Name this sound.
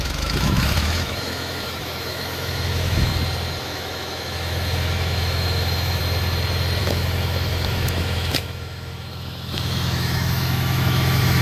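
tractor engine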